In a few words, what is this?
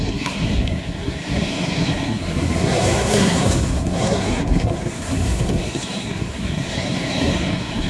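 train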